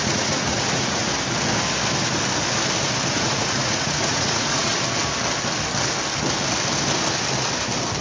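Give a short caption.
A steady, dense hiss with fine crackles throughout, starting and stopping abruptly.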